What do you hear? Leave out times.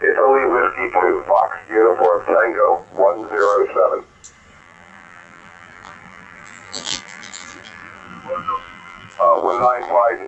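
A distant operator's voice received on single sideband through an Icom IC-7851 transceiver on the 20-metre band. It sounds thin and cut off at the top, with two stretches of talk and a faint static hiss in the gap between them.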